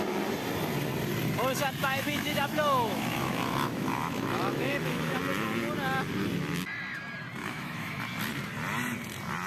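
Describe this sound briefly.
Several motocross dirt-bike engines revving and racing together, their pitch rising and falling as the riders accelerate and shift.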